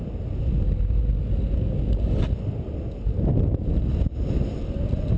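Airflow buffeting the microphone of a paraglider pilot's camera in flight: a loud, low, gusting rush that dips about three seconds in and swells again.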